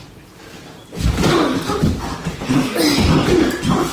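Dull thuds and scuffling from a pillow fight: pillows swung and landing on bodies and the floor, several heavy hits starting about a second in, with brief voices between them.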